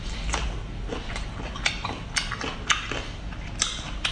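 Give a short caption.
Close-up mouth sounds of someone chewing a braised octopus tentacle.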